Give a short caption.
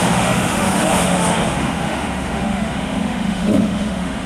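JCB 540-170 telehandler's diesel engine running, its pitch rising and falling as the hydraulics lower the stabilisers and raise the boom.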